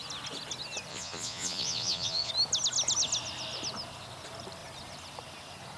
Soundscapes > Nature
Birds in eastern Ontario
Taken in an Ontarian wetland. Tascam DR-60 RodeNTG3
nature, birds, aviary, bird, birdsong, field-recording